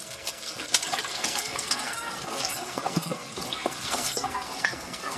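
Water poured from a plastic jug splashing over a head of cabbage and into a stainless steel bowl as the cabbage is washed by hand, with small splashes and handling clicks throughout.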